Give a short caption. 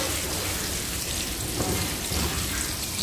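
Breaded fish deep-frying in hot oil in a wok, a steady sizzle with fine crackling.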